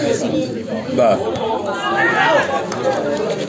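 Spectators' chatter: several men talking over one another, with one voice rising louder about a second in.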